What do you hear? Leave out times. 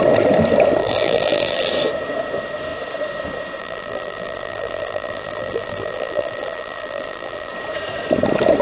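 Scuba regulator heard underwater: long bubbling gurgles of exhaled air, with a few short high hisses between them.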